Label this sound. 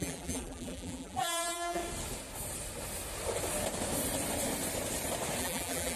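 passenger train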